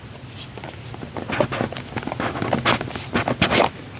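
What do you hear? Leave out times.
Fingers handling a white cardboard smartphone box: faint scrapes, rubs and taps of skin on card.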